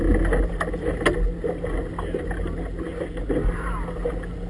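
Choppy river water lapping and splashing against the tube of a small inflatable boat, with wind on the microphone, a low steady hum underneath and a few sharp slaps, one stronger about a second in.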